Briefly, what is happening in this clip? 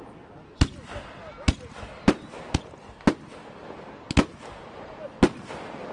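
Aerial fireworks going off.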